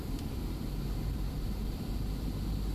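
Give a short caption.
Car driving on a wet road, heard from inside the cabin.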